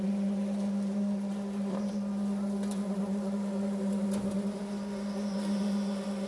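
Concrete poker vibrator running with a steady, even hum, compacting freshly placed concrete, with a few faint clicks over it.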